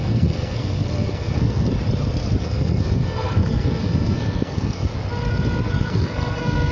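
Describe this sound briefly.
Road traffic: engines rumbling and vehicles passing close, with short horn honks now and then.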